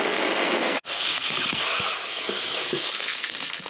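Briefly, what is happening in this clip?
A strong jet of water sprayed into a rat burrow, hissing steadily and splashing on wet soil.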